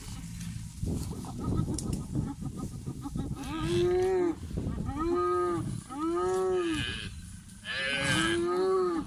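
African buffalo calf bawling in distress: about four drawn-out calls from about a third of the way in, each rising then falling in pitch. A low rumbling noise runs underneath, and it is all there is before the calls begin.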